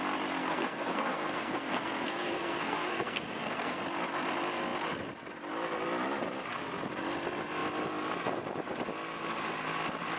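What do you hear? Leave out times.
Enduro dirt bike engine ridden over rough rocky trail, its revs rising and falling constantly as the throttle is worked, with rattling and wind noise close to the rider.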